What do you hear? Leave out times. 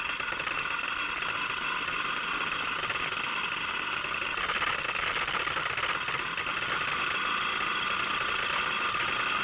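Motorcycle engine running steadily while riding along.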